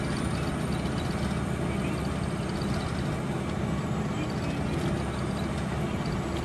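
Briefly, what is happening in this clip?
Interior running sound of a Nissan Diesel Space Arrow RA coach cruising at expressway speed: its inline-six turbo diesel and torque-converter automatic give a steady low drone under road noise. Above it a thin high whine wavers slowly up and down, typical of the turbocharger that is prominent on this bus.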